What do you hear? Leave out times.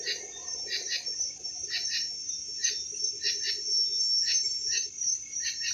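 Night chorus of crickets.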